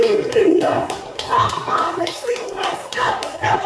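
Hands clapping in a steady, fast rhythm, about four claps a second, under a woman's voice preaching.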